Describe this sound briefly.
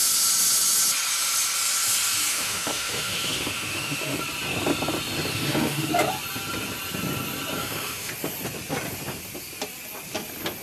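Orenstein & Koppel 0-4-0 steam tank locomotive hissing loudly as it lets off steam.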